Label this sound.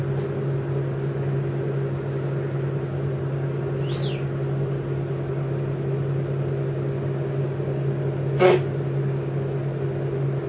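parrot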